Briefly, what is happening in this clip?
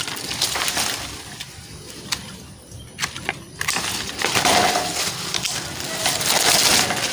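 Grapevine leaves rustling and crinkling in repeated bursts as they are pulled and torn off the trellised vine, with a few sharp clicks of pruning shears.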